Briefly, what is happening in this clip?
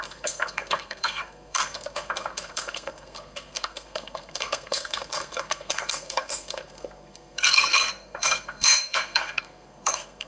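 Metal spoon beating a raw egg into grated coconut in a china bowl: quick, irregular clinks and scrapes of the spoon against the bowl, with short pauses.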